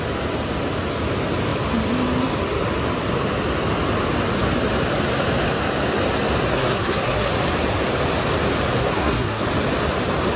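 Fast-flowing rocky stream rushing and cascading over stones: a loud, steady rush of water.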